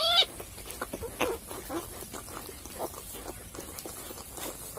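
A brief, high, wavering squeal from a newborn piglet at the very start, about half a second long, followed by faint scattered rustles and clicks of straw as the wet newborn piglets stir.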